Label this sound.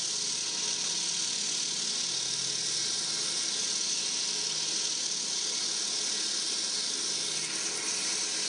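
lathe sanding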